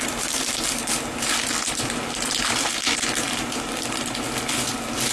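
Small clear plastic zip-lock bag crinkling as it is handled and pressed flat, with irregular short crackles throughout.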